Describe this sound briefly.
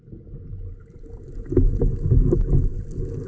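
Underwater water noise picked up by an action camera during a spearfishing dive: a steady low rumble of water moving past the housing, with gurgling, broken by repeated sharp knocks and clicks.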